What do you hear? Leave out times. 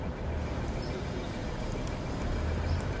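Truck-mounted mobile crane's diesel engine running steadily with a low rumble while it lowers a load.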